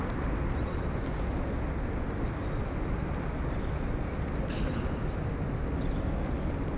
München-Flughafen, Germany - In the Square
In the Square
Munich International Airport (MUC), Oberding, Germany, 6 May 2014